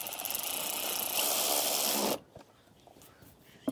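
Cordless electric ratchet motor running for about two seconds as it tightens a worm-gear hose clamp on the air intake duct, then stopping abruptly; a short click follows near the end.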